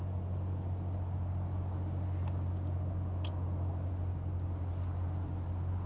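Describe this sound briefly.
A steady low mechanical hum, growing slightly louder, with a few faint clicks over it.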